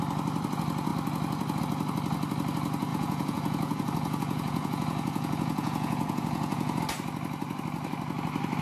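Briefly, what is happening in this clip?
Single-cylinder diesel engine of a trailer-mounted sawmill running steadily under load, driving the circular saw as it cuts through logs.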